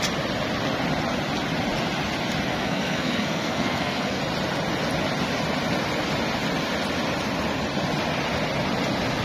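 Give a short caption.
Steady rushing of flowing water.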